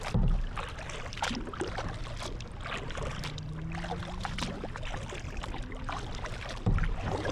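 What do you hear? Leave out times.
A kayak being paddled across choppy water: water lapping and splashing against the hull.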